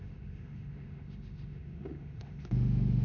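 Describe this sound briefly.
A faint low hum.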